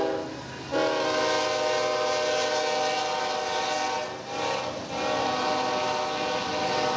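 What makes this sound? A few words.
train horn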